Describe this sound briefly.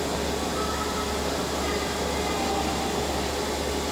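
Steady whirring machine noise in a workshop.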